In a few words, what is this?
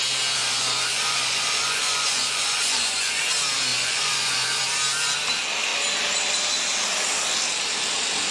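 angle grinder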